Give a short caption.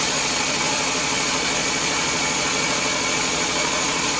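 Bandsaw mill running steadily, its drive giving a constant engine-like drone, with the hiss of the blade cutting through wooden boards as they are fed through.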